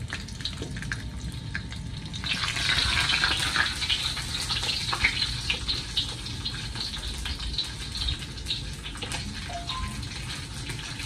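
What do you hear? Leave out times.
Dried anchovies (ikan bilis) frying in hot oil in a wok.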